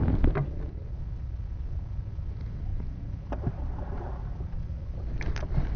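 Steady low rumble of wind on the microphone in a small wooden fishing boat. A single sharp knock comes partway through, and a quick run of knocks near the end as a spinning rod and reel are handled.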